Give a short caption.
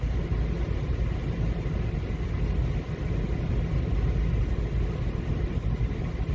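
4x4 vehicle's engine idling, heard from inside the cabin as a steady low rumble.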